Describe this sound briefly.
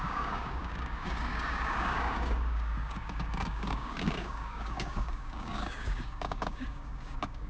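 Mazda MX-5 Mk2's manual soft top being hauled up by hand over the cabin: fabric and frame rustling and creaking.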